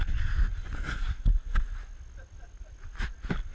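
Scattered knocks and thumps, about seven in four seconds, over a low rumble of handling noise. These are footsteps and bumps on a wooden ladder and rock, picked up close by a head-mounted camera.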